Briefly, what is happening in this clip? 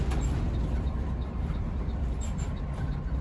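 Intercity bus engine and road noise heard from inside the cab while the bus is under way: a steady low rumble.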